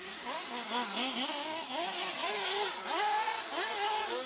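Small engine of a radio-controlled car revving up and down again and again as it is driven, its pitch rising and falling several times a second.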